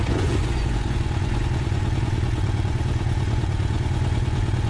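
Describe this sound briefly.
Suzuki sport motorcycle being started.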